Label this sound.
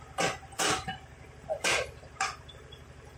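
metal parts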